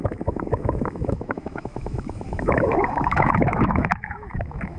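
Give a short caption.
Water splashing and sloshing close to the microphone, muffled, with many small irregular knocks.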